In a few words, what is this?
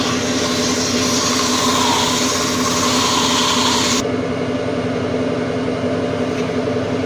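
wood lathe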